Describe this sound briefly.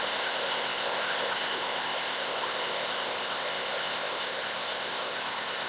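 Jet airliner's engines.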